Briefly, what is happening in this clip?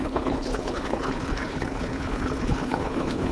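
Riding an e-mountain bike on Wolfpack Enduro tyres: a steady hum from the bike under way, with wind buffeting the microphone and low rumble.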